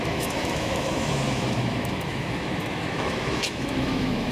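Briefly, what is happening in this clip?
Street traffic.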